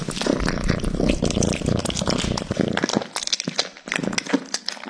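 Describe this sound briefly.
A cat eating raw chicken, close up.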